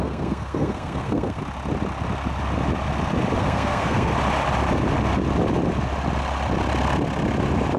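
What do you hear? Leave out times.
Cessna 172R Skyhawk's four-cylinder piston engine and propeller at takeoff power, a steady drone through the takeoff roll and lift-off.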